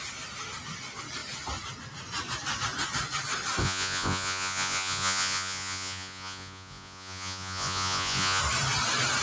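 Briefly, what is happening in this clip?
Metallic foil tinsel pom-poms being shaken, a dense, crackly rustle.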